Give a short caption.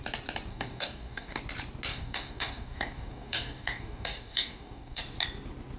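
A spoon scraping and tapping against a glass mixing bowl as thick batter is scraped out into a glass baking dish.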